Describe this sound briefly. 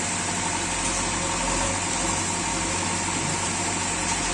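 JCB 3DX backhoe loader's diesel engine running with a steady low drone while the backhoe arm digs and swings sand.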